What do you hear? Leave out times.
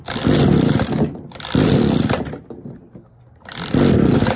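Echo SRM-210 string trimmer's small two-stroke engine being pull-started on choke.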